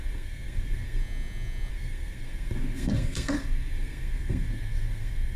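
Steady electrical hum, with a quick pair of sharp handling clicks about three seconds in and a fainter one a second later.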